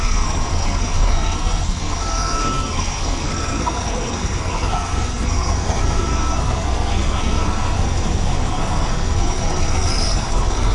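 Rural countryside ambience: songbirds chirping and calling over a steady, high, pulsing insect buzz. From about one and a half seconds in, one bird repeats a short steady note about once a second. A low steady rumble runs underneath.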